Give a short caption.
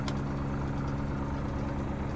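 Fishing boat's engine running steadily, its hum shifting in pitch a few times, with scattered light clicks and knocks from the gear on deck.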